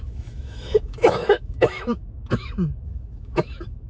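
A woman coughing repeatedly: about half a dozen short coughs, the loudest a little over a second in.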